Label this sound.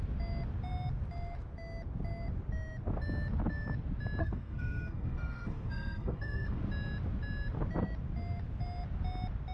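variometer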